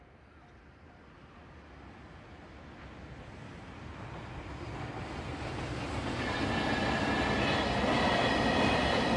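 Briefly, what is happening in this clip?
An EH500-hauled freight train of tank wagons passing over a level crossing, its wheels clattering over the rail joints.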